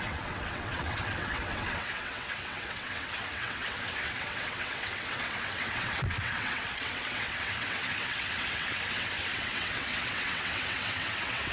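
HO scale model train, an Iowa Interstate 850 diesel with covered grain hoppers, rolling along the track: a steady hiss of wheels and mechanism with scattered faint clicks. There is one short low thump about five and a half seconds in.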